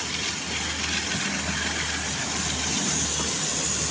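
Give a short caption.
Passenger coaches of a departing express train rolling past, their steel wheels running on the rails in a steady rumble and clatter.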